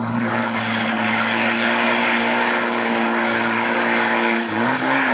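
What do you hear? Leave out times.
Diesel pickup truck engine held at high revs at full throttle while the truck is bogged in deep mud and its wheels spin. It runs at a steady high note.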